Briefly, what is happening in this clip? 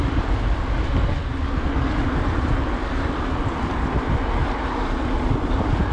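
Steady rumbling noise of a bicycle being ridden along a city street: wind on the microphone and tyres rolling on the road, with traffic around.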